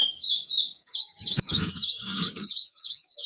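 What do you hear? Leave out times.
Small birds chirping, a quick string of short high chirps, over some rustling.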